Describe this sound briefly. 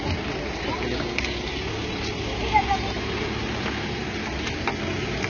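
Indistinct voices mixed with vehicle engine and traffic noise.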